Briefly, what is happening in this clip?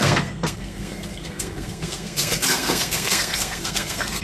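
Groceries being unpacked and put away: plastic bags and packets rustling.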